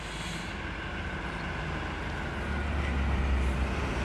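A box truck approaching along the road, its engine rumble growing steadily louder as it nears.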